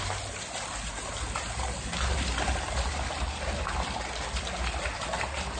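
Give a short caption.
Fountain jets of water falling back into a pool, a steady splashing with a low rumble underneath.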